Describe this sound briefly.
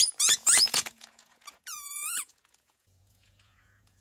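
A car tyre rolling over rubber spiky balls and squishy mesh stress balls and crushing them.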